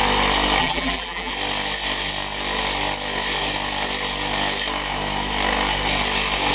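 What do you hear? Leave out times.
Homemade mini wood lathe running, its electric motor humming steadily.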